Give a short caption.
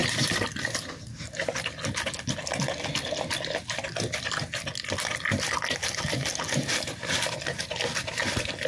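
Dog licking and lapping wet food from a plastic bowl: steady wet smacking and tongue clicks, with a few louder clicks now and then.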